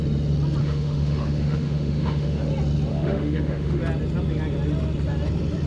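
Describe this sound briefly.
Outdoor field ambience: a steady low mechanical hum, like a distant engine, with faint voices of people far off.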